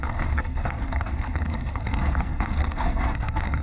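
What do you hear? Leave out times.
ASK-21 glider's aerotow ground roll heard from inside the cockpit: a few clicks.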